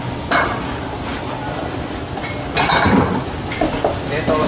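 Ceramic bowls clattering and clinking as a stack is handled and set down: one sharp clink about half a second in, then a louder cluster of clatters in the middle and a few lighter knocks after it, over steady kitchen background noise.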